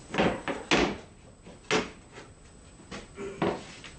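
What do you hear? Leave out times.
A steel framing square being slid and set down on a plywood sheet.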